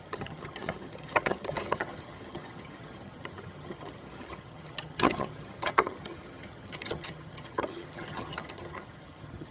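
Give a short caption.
Scattered small clicks, taps and rustles of hands handling insulated spade terminals, wires and hoses.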